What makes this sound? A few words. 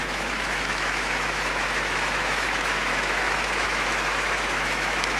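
applause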